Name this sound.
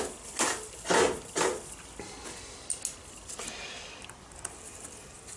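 scraping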